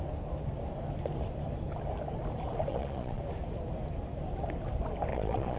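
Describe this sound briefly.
Water gurgling and lapping against a plastic kayak hull as it is paddled, with a few faint clicks.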